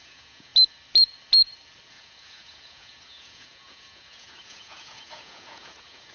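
Three short, high pips on a gundog whistle, about half a second apart. This is the usual multi-pip recall signal to a working spaniel.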